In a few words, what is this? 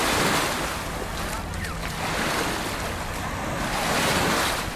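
ocean waves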